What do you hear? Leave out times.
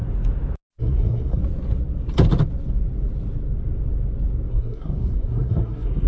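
Car engine and road rumble heard from inside the cabin. It is low at the stop.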